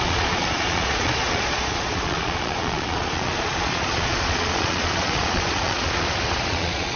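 Small recirculating garden waterfall pouring over rocks into a shallow pool: a steady rushing of water.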